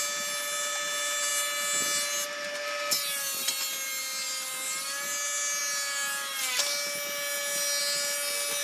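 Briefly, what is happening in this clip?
Industrial thickness planer running with a steady motor whine.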